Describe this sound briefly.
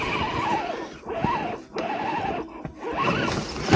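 An RC rock crawler's electric motor and geartrain whining, the pitch wavering with the throttle.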